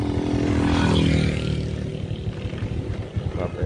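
A motorbike engine running steadily at road speed, heard from the rider's seat with wind on the microphone. A second motorcycle swells up and passes about a second in, then fades.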